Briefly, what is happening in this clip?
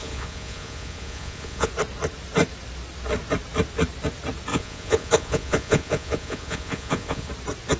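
Barbed felting needle stabbing wool into a foam felting mat.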